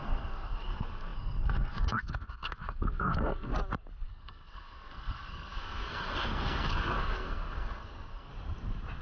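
Wind rumbling on the microphone over water washing at the shore, with a swell of water noise midway. Irregular sharp knocks come about one and a half to three and a half seconds in and again near the end.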